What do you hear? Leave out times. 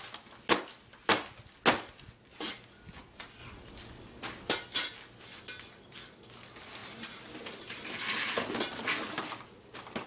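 Metal shovel blade smashing a cardboard box on concrete.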